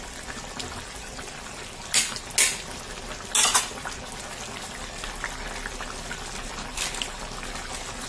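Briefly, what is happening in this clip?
Pork batchoy broth simmering at a steady boil in a wide metal pan, with a ladle stirring and knocking against the pan a few times.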